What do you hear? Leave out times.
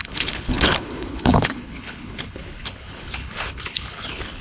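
Dry, fire-scorched bamboo stalks and leaves rustling and crackling as a hand pushes in among them, with scattered sharp snaps and cracks.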